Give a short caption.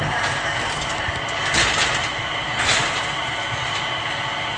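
Cabin noise of the Changi Airport Skytrain, a rubber-tyred automated people mover, running along its guideway: a steady low hum with a thin high whine on top.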